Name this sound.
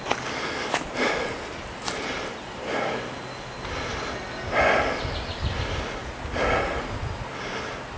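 footsteps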